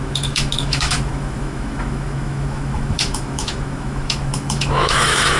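Computer keyboard keys being pressed, a dozen or so light, irregular taps over a faint steady low hum.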